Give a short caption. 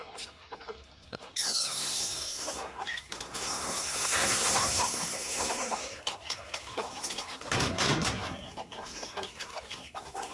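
Aseel hens and roosters clucking on and off, with many short clicks.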